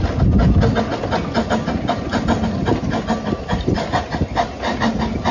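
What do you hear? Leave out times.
A 2 ft narrow-gauge steam locomotive hauling carriages past at low speed, with steam noise and the rapid, regular clicking of the train running along the track.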